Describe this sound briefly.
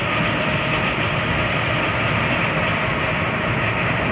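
Electric commuter train running.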